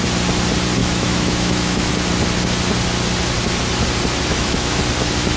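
Blank videotape playback noise: a steady low hum and hiss, with faint regular ticks about three a second.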